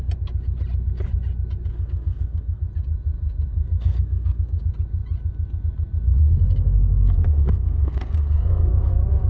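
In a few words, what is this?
car interior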